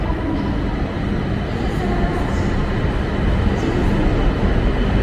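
E5 series Shinkansen pulling out along the platform and gathering speed. It makes a steady rushing rumble of running and wheel noise that grows a little louder as it goes.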